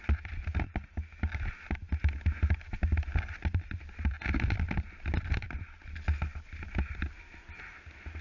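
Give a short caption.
Scott Gambler 10 downhill mountain bike running fast over a rocky dirt trail: a steady rumble of tyres over stones and roots, with frequent sharp knocks and rattles as it hits bumps. Heard from a helmet-mounted camera.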